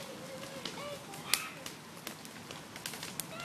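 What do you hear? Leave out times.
Wood fire crackling in a metal fire basket.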